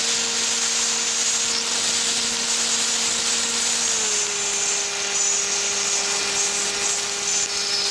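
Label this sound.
model aircraft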